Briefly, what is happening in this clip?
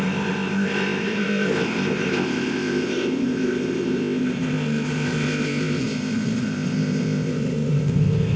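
Motorcycle engine at track speed, revs rising and falling through the gears.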